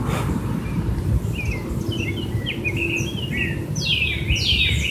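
A small songbird singing: a quick run of short chirps about one and a half seconds in, then several fast downward-sliding notes near the end, over a low background rumble.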